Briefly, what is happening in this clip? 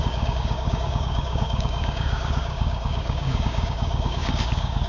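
Harley-Davidson Sportster's V-twin engine running steadily at idle, with no revving.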